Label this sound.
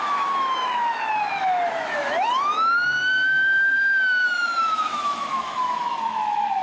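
fire engine siren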